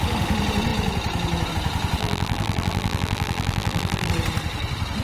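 Vintage tractor engines running at low speed as a line of old tractors passes close by, a steady, rapid, even pulsing beat.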